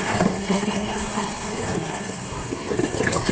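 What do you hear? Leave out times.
Liquid poured into a plastic bottle, splashing and trickling as the bottle fills up; the pour starts suddenly.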